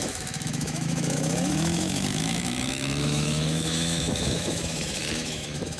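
Small youth dirt bike engine revving as the bike pulls away, climbing in pitch over the first couple of seconds and then running steadily, growing a little fainter near the end. A brief sharp click a little after four seconds in.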